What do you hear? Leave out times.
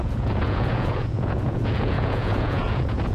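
Heavy wind noise buffeting the microphone at road speed, over the steady low drone of a Triumph Bonneville T120's 1200 cc parallel-twin engine cruising.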